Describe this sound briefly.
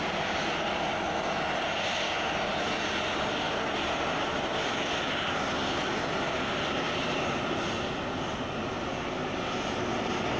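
Twin jet engines of a Boeing 737 airliner at low taxi power as it rolls slowly along the runway and turns.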